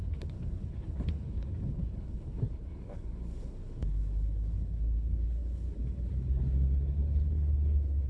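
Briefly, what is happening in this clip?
Car interior noise while driving on a rain-soaked road: a steady low rumble of engine and tyres on wet asphalt, with scattered faint ticks.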